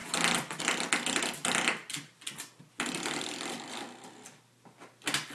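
Spring door stop twanged over and over by a puppy, a rattling, buzzing boing that comes in several bursts with short pauses between.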